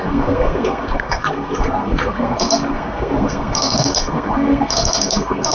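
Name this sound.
computer mouse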